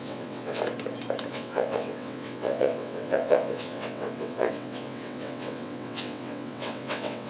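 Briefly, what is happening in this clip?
Spatula scraping and tapping thick cold-process soap batter out of a plastic mixing container onto the layer below.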